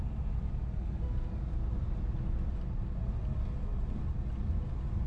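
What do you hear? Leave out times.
Steady low rumble of engine and road noise inside a tractor-trailer truck's cab cruising on the expressway.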